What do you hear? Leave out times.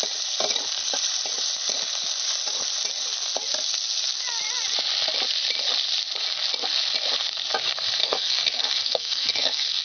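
Chopped red onions sizzling loudly in hot oil in an iron kadai, with a metal spatula scraping and stirring them around the pan.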